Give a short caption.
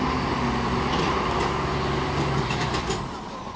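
BharatBenz 2523 6x4 tipper truck's diesel engine pulling hard under a full load of stone aggregate as the truck turns on a loose quarry track.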